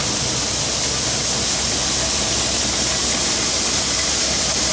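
Corn thresher running steadily, with the hiss of shelled maize kernels pouring from its delivery spout onto the heap. A brief, louder burst of noise comes near the end.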